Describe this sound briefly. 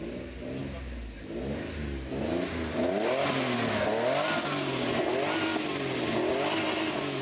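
Turbocharged 2.9-litre 24-valve Cosworth V6 in a Ford Sierra, fitted with a Holset HX40 turbo, free-revved with the car standing still.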